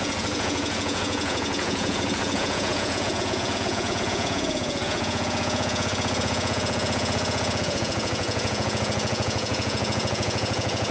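1975 Gilson Hydro-16 garden tractor's engine running steadily with a rapid, even firing beat, freshly started on its newly fitted electric starter.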